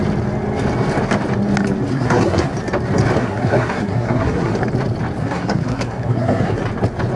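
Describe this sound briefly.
Mitsubishi Lancer Evolution VI rally car at speed on gravel, heard from inside the cabin: the turbocharged four-cylinder engine running hard, its pitch rising and falling with the throttle and gears, with scattered knocks from stones striking the underside.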